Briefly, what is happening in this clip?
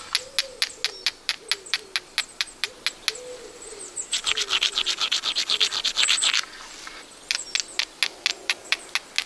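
Flint struck again and again against a lump of iron pyrites to throw sparks onto tinder.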